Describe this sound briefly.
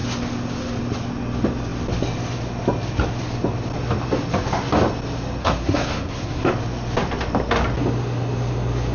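Bakery kitchen work.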